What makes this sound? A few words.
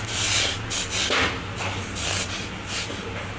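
saucepan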